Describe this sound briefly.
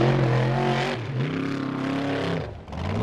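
Formula Offroad buggy's engine revving hard, its pitch rising and falling repeatedly as the throttle is worked.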